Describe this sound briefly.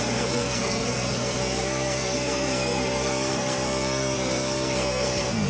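Tuned 200cc automatic-scooter drag-bike engine running loudly.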